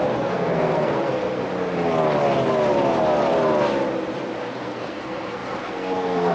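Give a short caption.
NASCAR Cup stock cars' V8 engines at racing speed passing a trackside microphone one after another, each pass a falling pitch as the car goes by.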